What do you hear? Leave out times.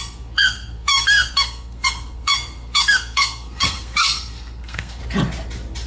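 Rubber squeaky dog toy squeezed by hand in quick runs of short, high squeaks.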